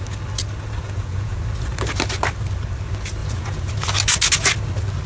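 Cardboard being handled and slid over a cardboard work surface: a few light taps and scrapes, then a quick run of rubbing strokes near the end, over a steady low hum.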